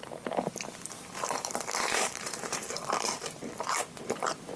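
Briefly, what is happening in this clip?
Close-miked bites and chewing of deep-fried Japanese curry bread with a crisp breadcrumb crust: three loud crunching bites spread through, with a steady run of small crisp crunches from chewing in between.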